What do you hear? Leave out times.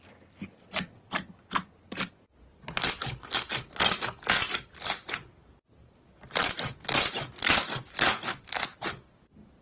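Hands kneading and pressing slime, with dense, loud squelching and crackling pops as the slime is squeezed.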